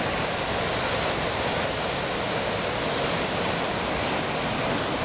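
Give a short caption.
River water rushing down a cascade over smooth granite slabs.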